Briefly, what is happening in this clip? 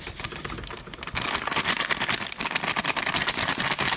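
Granular crawfish boil seasoning pouring from a plastic bag into a pot of liquid.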